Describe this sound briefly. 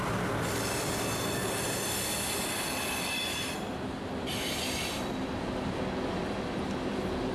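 Freight cars of a mixed freight train (tank cars and covered hoppers) rolling past with a steady rumble of wheels on rail.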